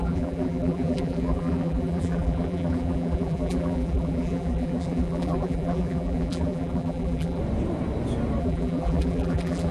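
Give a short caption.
Steady drone of a motor coach at motorway speed heard from inside the passenger cabin: engine hum with tyre and road noise, and scattered faint ticks and rattles.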